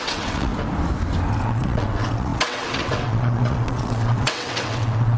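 An engine running at steady speed, its hum broken three times by a brief drop-out with a click, about two seconds apart.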